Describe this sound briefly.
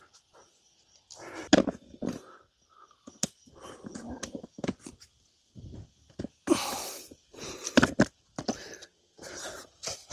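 Camp gear being handled while a small folding camp table is unpacked and assembled.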